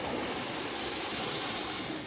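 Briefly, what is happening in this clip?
Small waves of the Sea of Azov breaking and washing up a sandy shore.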